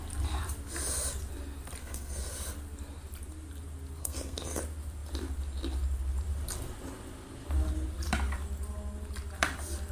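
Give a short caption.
Close-miked eating sounds of a spicy noodle soup with egg-filled meatballs: chewing, with sharp clicks of a fork and spoon on the plate.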